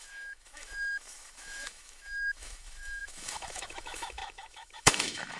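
A run of short, even high beeps about two a second, then a rapid fluttering as a game bird flushes, and a single shotgun shot about five seconds in, by far the loudest sound.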